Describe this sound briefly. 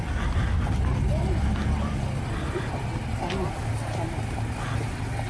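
Car and pickup truck engines running as the vehicles roll slowly past at close range.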